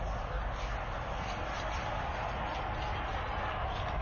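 Steady outdoor background noise: a low wind rumble on the microphone under a faint even wash, with a few light rustling steps through grass about two and a half to three seconds in.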